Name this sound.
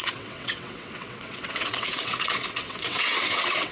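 paper bag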